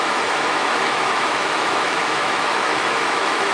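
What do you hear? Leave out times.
Steady background hiss with a faint hum, unchanging.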